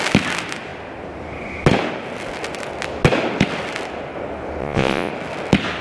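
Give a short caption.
A Black Scorpion 16-shot, 200-gram vertical firework cake firing.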